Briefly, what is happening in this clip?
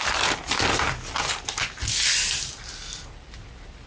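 Plastic courier satchel being torn open and crinkled as it is handled, in a string of irregular rustling bursts.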